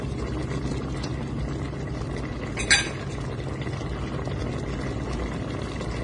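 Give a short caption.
Chicken curry simmering in a pot over a steady low hum, with about five sharp clinks scattered through, like a utensil touching the pot.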